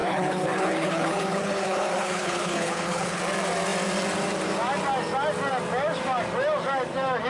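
A pack of four-cylinder pony stock race cars running together on a dirt oval, a steady blended engine drone. A voice comes in over it about four and a half seconds in.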